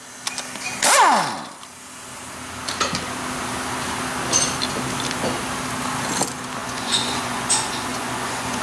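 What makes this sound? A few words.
power driver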